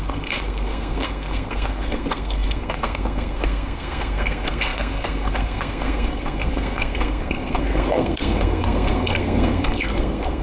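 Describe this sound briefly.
Close-up chewing and crunching of crispy fried bánh khọt (Vietnamese mini rice pancakes), with many short crunches as each bite is chewed.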